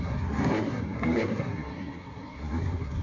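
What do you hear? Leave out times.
A monster truck's supercharged V8 engine revving hard.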